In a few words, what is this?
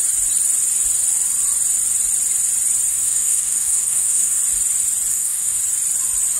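insects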